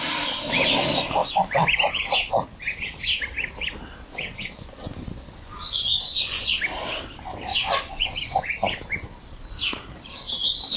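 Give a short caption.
Goslings peeping in a constant chorus of short high chirps while they feed.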